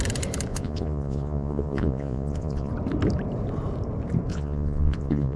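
Muffled water sloshing and gurgling heard from inside a GoPro's waterproof housing as it dangles at the surface, dipping under and coming back out, with scattered small ticks and splashes.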